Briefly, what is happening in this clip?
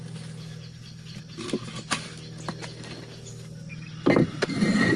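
Concrete pad being worked into place under a building: light clicks.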